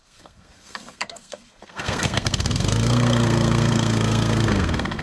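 Small four-stroke push-mower engine on a freshly cleaned carburetor catching about two seconds in and running at a steady governed speed. Near the end it winds down in pitch and stops.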